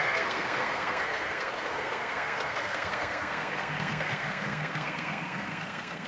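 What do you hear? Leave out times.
Model Class 350 train running along the layout's track: a steady whirring, rumbling running noise from its motor and wheels on the rails.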